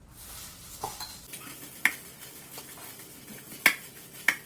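A metal spoon stirring a tuna-mayonnaise mix in a ceramic bowl and knocking against its side, with about five sharp clinks. The loudest comes about four seconds in.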